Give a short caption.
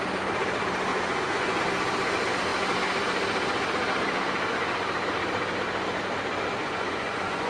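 A CC201-class diesel-electric locomotive and its passenger coaches roll slowly past at close range during shunting.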